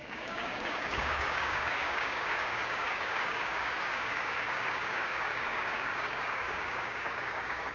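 A congregation applauding, building up over the first second and holding steady before dying away near the end.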